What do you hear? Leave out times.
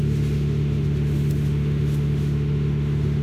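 A steady low mechanical hum, a motor or engine running without change, with faint rustling of soil being worked by hand.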